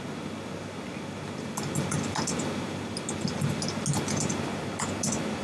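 Computer keyboard being typed on: a quiet stretch, then an uneven run of light key clicks from about one and a half seconds in.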